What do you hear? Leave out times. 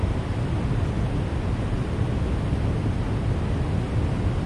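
Steady rushing of water flowing below a dam, an even roar that does not change.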